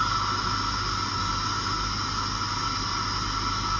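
Laser beam welding of a thin steel sheet, a bead-on-plate weld throwing sparks, heard as a steady, even hiss with a constant high tone running through it.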